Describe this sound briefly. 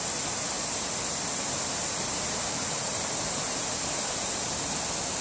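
Motorcycle engine running steadily while riding a rough road.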